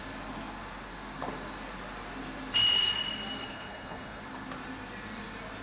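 Folder gluer for corrugated cartons running with a steady mechanical hum from its belts and rollers as carton blanks feed through. About three seconds in, a sudden loud burst with a high steady tone fades out over about a second, and a short hiss comes near the end.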